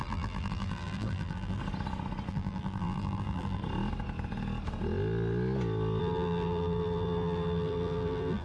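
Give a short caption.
Dirt bike engine running.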